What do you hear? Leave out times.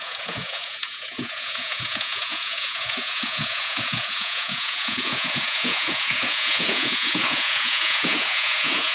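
Thinly sliced raw potatoes sizzling in hot mustard oil in a nonstick kadai, the sizzle growing steadily louder.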